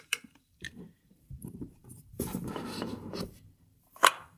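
Samsung phone box and its packaging being handled and opened: rustling and scraping of cardboard and wrapping, with one sharp click about four seconds in.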